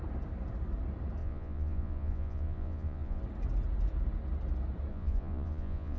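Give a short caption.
Car driving on the road, heard from inside the cabin: a steady low rumble of road and engine noise, with a few faint ticks.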